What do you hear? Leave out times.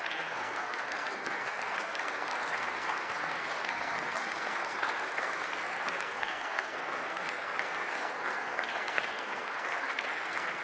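Audience applauding: a dense, steady run of many hand claps.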